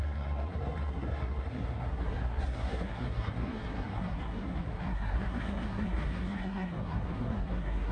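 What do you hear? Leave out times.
Freight train of open-top hopper cars crawling past, with a steady low rumble of wheels on rail.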